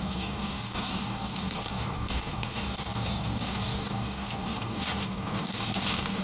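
Folded origami paper rustling and crinkling in the fingers as a flap is worked under another part and tucked into its pocket, with many small irregular crackles.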